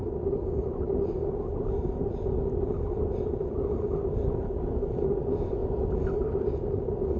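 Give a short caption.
Steady rush of wind and road noise on an action camera's microphone as a road bike is ridden at about 30 km/h, with a constant low drone running through it.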